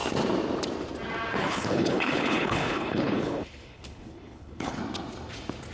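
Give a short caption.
Tennis ball struck by racquets and bouncing on an indoor hard court during rallies. Each hit is a sharp pop that echoes around the hall, and the points are separated by short pauses.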